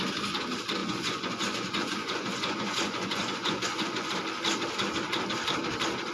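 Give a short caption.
Massey Ferguson tractor's diesel engine running steadily with its rear-mounted reaper working, cutting soybean; a continuous mechanical chatter over the engine.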